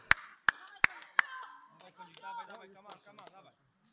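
Table tennis rally: the ball clicking sharply off the paddles and table in an even rhythm, nearly three hits a second, stopping about one and a half seconds in. Voices follow.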